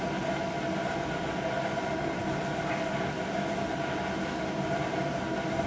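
Steady mechanical hum with a few held tones, even throughout.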